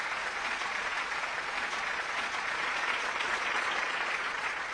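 Large seated audience applauding steadily, a dense, even clapping.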